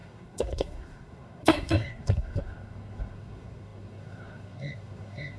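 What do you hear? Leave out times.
Metal pots and pans clattering and knocking a few times.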